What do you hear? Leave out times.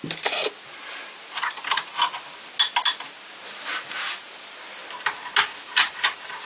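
Irregular clicks, taps and light rattles of the hard plastic chassis and parts of a Vorwerk VR100 robot vacuum being handled during disassembly.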